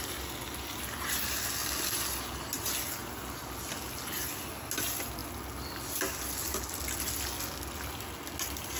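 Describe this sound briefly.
Chicken pieces sizzling in a stainless steel wok as they are stir-fried toward half cooked.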